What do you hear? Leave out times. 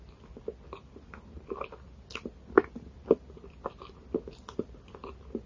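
Close-miked chewing of a mouthful of soft cake with cream, with the lips closed: irregular small wet clicks and smacks from the mouth, a few sharper ones among them.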